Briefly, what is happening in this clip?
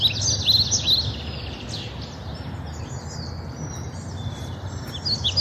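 A songbird singing.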